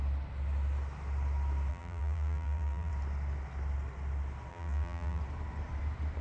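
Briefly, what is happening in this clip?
Heavy diesel earthmoving machinery running, a deep rumble that pulses unevenly.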